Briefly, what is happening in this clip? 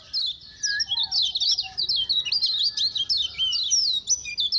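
Kecial kuning (Lombok yellow white-eye) giving fast, dense ciak-ciak chirps.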